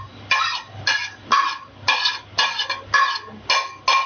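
A metal spoon scraping and tapping against a ceramic plate, clinking about twice a second as sliced onions are pushed off it into hot oil in a pan.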